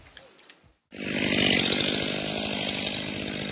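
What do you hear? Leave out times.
Stihl MS500i fuel-injected two-stroke chainsaw revving and cutting wood at high revs.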